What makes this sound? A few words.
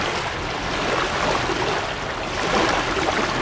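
lapping waves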